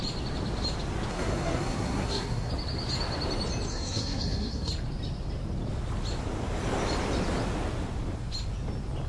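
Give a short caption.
Steady low rumble of road and wind noise from a moving car, swelling briefly a few times, with birds chirping and giving short trills throughout.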